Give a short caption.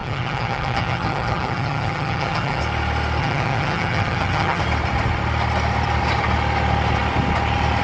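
Massey Ferguson 9500 tractor's diesel engine running steadily under load while it pulls a rotavator through the soil.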